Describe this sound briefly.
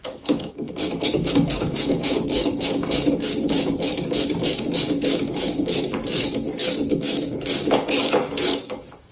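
Ratcheting wrench clicking in two long runs of quick, even clicks as it turns in the jackshaft bolt.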